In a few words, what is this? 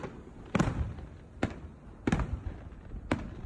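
fireworks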